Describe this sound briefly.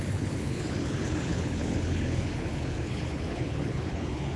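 City street traffic.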